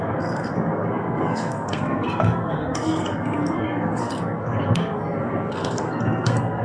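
A hand mashing and mixing cooked rice in water in a clay pot, making faint wet sounds, with a sharp click about five seconds in.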